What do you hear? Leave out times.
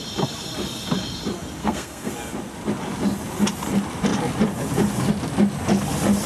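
Narrow-gauge 0-6-0T steam locomotive pulling away with its train.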